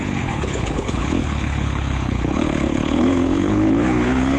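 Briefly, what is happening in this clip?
Husqvarna FC250 250cc four-stroke single-cylinder motocross engine revving up and falling off again over and over.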